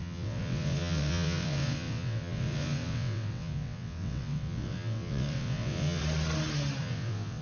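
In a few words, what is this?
vehicle engine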